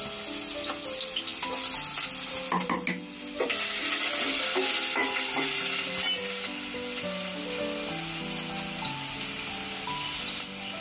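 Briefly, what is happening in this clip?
Chopped onion, curry leaves and garlic cloves dropped into hot oil in a steel pot for a tempering, sizzling at once.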